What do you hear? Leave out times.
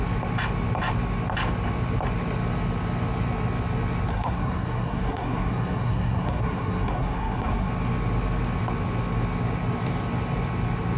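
Scratch-off lottery ticket being scratched with a small metal tool.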